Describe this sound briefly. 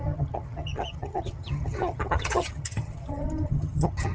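Chickens clucking while they feed.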